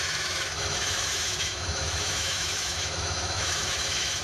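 Wood lathe running with a steady motor hum while a parting tool cuts into the spinning wood, the cutting noise swelling and easing a few times. The cut is an undercut beneath the skirt of a turned pedestal.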